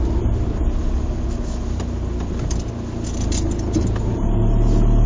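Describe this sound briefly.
Cabin noise inside a moving Volkswagen Passat: a steady low rumble of engine and tyres on the road.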